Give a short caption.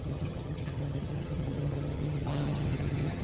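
Steady low drone of the MS Chi-Cheemaun car ferry's engines, with a few louder rushes of noise over it.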